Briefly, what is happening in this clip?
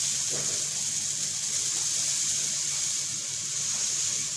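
Puffed rice poured into a hot aluminium kadhai over roasted peanuts and spices, a steady dry rustling hiss.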